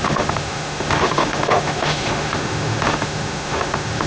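Irregular clicks and taps of hands handling a camcorder, coming in short clusters over a steady low hum.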